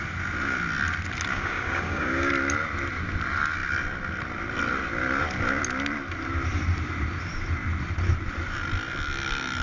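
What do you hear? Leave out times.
Motocross bikes at a race start, heard from a helmet camera.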